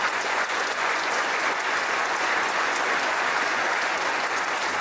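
A large audience applauding steadily: dense, even clapping.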